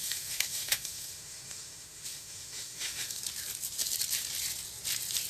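Rustling and light clicking of a wire-mesh snake trap being handled and shifted on dry leaves, in scattered irregular bursts over a faint steady high hiss.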